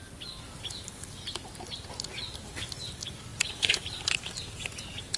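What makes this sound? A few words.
animal calls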